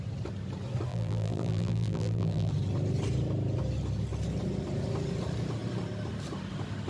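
Low rumble of road traffic passing close by, swelling about half a second in and easing off after the middle, with a few light taps of a knife blade on a plastic cutting board.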